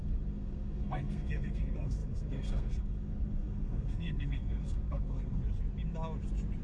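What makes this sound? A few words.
car interior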